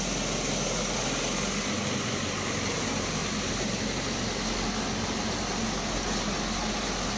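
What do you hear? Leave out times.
Backhoe's diesel engine running steadily, its speed holding constant with no revving.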